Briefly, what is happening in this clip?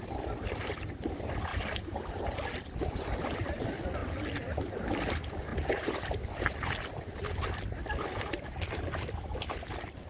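Someone wading through shallow seawater: a steady run of sloshing splashes with each step, over wind buffeting the microphone.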